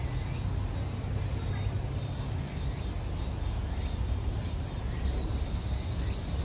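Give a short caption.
Steady outdoor background: faint insect chirping over a low rumble.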